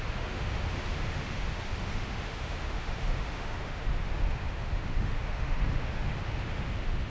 Fishermans Village, Dio-Olympos - Fishermans Village 28th of October
Sunny but wildy day.